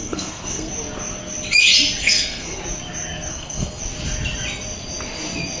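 Birds chirping, with the loudest burst of calls about one and a half seconds in, over a steady high-pitched pulsing trill.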